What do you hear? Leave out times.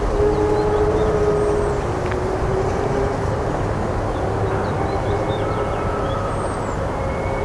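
Freight train approaching from a distance: a steady low rumble under outdoor ambience.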